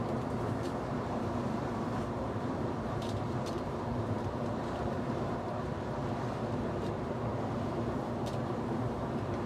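Steady droning rumble of a ship's engines and machinery, with wind and water noise, and a few faint ticks partway through.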